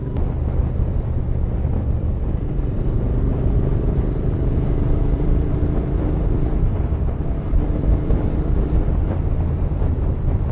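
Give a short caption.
Royal Enfield Interceptor 650's parallel-twin engine running at road speed, mixed with wind rush and tyre noise on a helmet or bike-mounted microphone.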